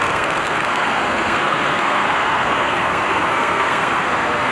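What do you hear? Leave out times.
Standard Fireworks Peacock Fountain, a ground fountain firework, burning.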